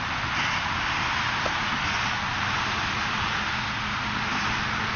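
Steady hiss of rain falling, with a low, even rumble underneath.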